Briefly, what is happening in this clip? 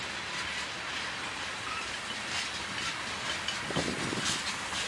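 Freight train tank cars rolling past: a steady rumble of steel wheels with clickety-clack over the rail joints.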